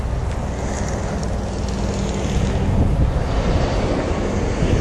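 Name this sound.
wind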